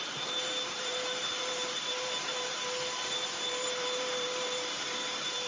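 Black+Decker BDH2000PL 20-volt cordless handheld pivot vacuum running steadily: a constant high motor whine over an even rush of air.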